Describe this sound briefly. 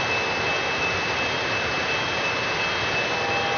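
Three-rail O-gauge model trains running on steel track.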